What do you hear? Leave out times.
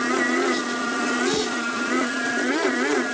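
Small petrol engine of lawn-care equipment running under load, its pitch rising and falling over and over above a steady hum.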